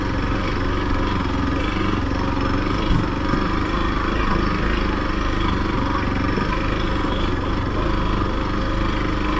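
Motorcycle engine running steadily while riding, at an even pace with no revving.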